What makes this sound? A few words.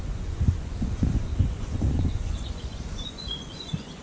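wind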